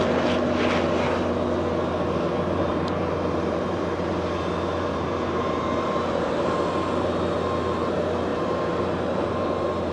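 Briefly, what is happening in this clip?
Radio-controlled aerobatic model airplane in flight.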